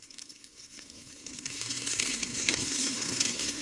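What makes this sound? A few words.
fire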